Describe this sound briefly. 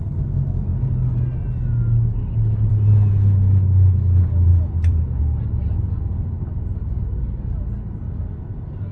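Boeing 737-800 on its landing rollout, heard from the cabin over the wing: the loud jet and airflow noise eases off as the aircraft slows, and an engine tone falls steadily in pitch as the CFM56 engines wind down.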